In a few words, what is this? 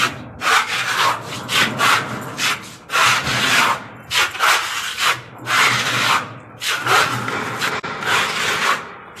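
putty knife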